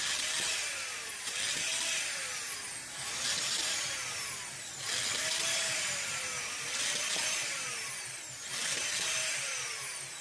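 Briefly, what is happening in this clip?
Handheld electric drill running in repeated pulses.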